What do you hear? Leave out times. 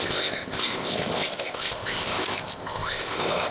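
A child's ride-on toy motorbike running, its small motor whirring, with scattered clicks and knocks.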